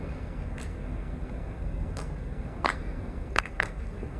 Stromovka Park clapping action
clapping action for
ew maps of time workshop in Prague. 3 recordings were synchronized and merged to form this piece.